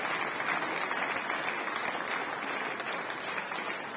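Audience applauding: dense, steady clapping from many hands that begins to die down near the end.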